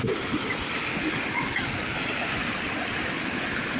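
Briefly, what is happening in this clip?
A few light knocks and taps as a steel combination square and a marker are set against an aluminium square tube on a metal workbench, over a steady background hiss.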